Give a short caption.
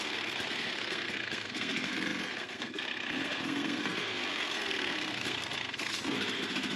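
KTM XC 300 TBI single-cylinder two-stroke dirt bike engine, revved up and down in short bursts of throttle as it is ridden slowly over rough, technical ground.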